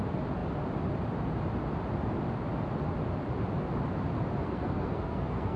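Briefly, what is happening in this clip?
Steady rush of a fast-flowing river running over rocks, an even noise without breaks.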